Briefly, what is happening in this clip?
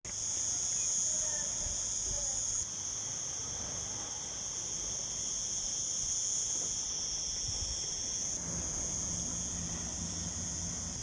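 A steady, high-pitched chorus of insects chirring continuously.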